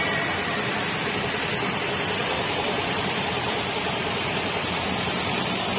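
Small amusement-park tourist train running: a steady rushing noise with a faint low hum under it.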